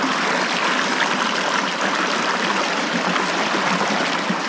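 Shallow river water running over a rocky riffle: a steady rush of stream noise.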